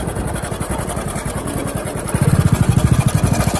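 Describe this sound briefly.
Motorcycle engine running while riding along a rough dirt track. A heavy low rumble swells and drops away several times.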